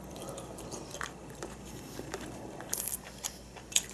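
A person eating with chopsticks: chewing and biting mouth sounds with a few short, sharp clicks, the loudest about three and four seconds in.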